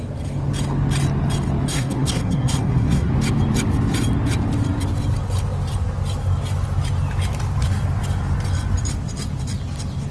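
A knife scraping and cutting at a raw pork leg: a quick run of short, irregular scraping strokes.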